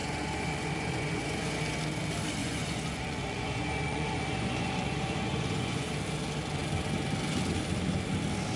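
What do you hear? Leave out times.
Diesel engine of a New Holland tracked excavator running steadily under load while the hydraulic mulching head on its boom grinds into the ground.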